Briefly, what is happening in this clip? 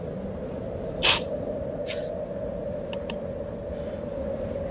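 Wolf howl.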